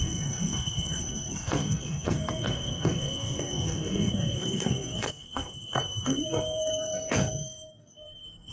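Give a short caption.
A steady, high-pitched insect drone.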